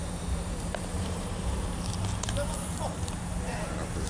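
The One Chip Challenge package being torn open and handled: three short, sharp crackles about a second apart over a steady low hum.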